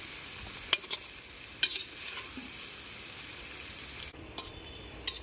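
Masala-stuffed small brinjals frying in hot oil in an aluminium kadhai, sizzling steadily while a metal slotted spoon turns them. The spoon clicks sharply against the pan twice. Near the end the sizzle falls away, leaving a few light clicks.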